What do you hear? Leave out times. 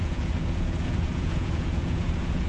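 Inside a heavy truck's cab at motorway speed in rain: the steady drone of the diesel engine under a constant hiss of wet road noise and rain on the windscreen.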